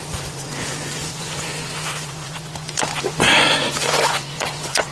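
A sharp snap, then a short burst of rustling in dry leaf litter, then three quick sharp snaps near the end.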